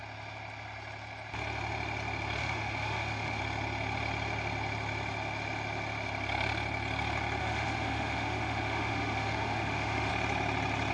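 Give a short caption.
Swaraj 744 XT tractor's three-cylinder diesel engine running steadily while driving a rotary tiller through the soil.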